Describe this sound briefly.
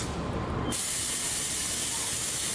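Loud hissing in two bursts.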